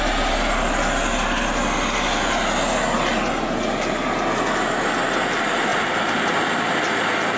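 Handheld LPG torch flame hissing steadily as it heats the joint of a bandsaw blade for silver soldering.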